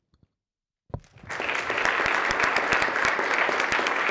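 A room full of people applauding: dense, steady clapping that starts about one and a half seconds in, after a moment of near silence.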